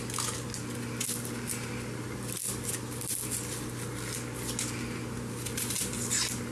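Kitchen knife peeling and trimming a white onion held in the hand: short, scattered scraping and crackling strokes as the blade cuts through the dry papery skin, over a steady low background hum.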